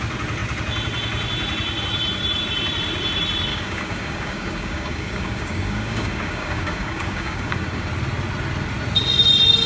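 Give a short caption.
Steady street traffic noise, with vehicle engines running on the road.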